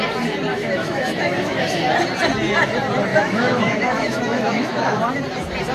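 Many people talking at once in a large hall: a steady hubbub of overlapping conversations as an audience mingles.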